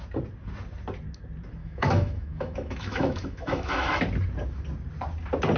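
An open-frame 3D printer lowered into a water-filled glass aquarium: a sudden knock and splash about two seconds in, then water sloshing and bubbling as the printer goes under, with another knock near the end.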